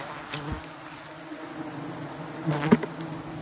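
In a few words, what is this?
honey bee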